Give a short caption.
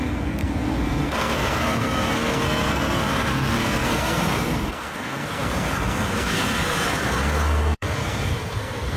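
Nissan Patrol Y60 off-roader's engine running under load and revving as it crawls through deep snow and mud, with the tyres churning the snow and mud. The sound changes abruptly a few times where shots are cut together.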